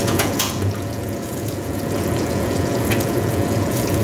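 Liquid bubbling and sizzling in a hot aluminium wok just after being poured in, a steady hiss with a few sharp pops.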